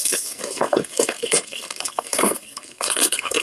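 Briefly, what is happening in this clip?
Irregular crackling and clicking of an action figure's cardboard window box, with its plastic window, being handled and pulled open by hand.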